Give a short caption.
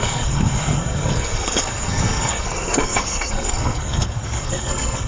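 Riding noise from a bicycle on a rough road, recorded on a handheld camera: a steady rumble with wind buffeting the microphone and scattered rattles and knocks.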